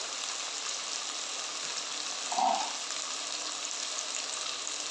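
Tomatoes and green chillies sizzling steadily as they fry in oil in an aluminium pot. There is a short knock near the start and a brief muffled sound about halfway through.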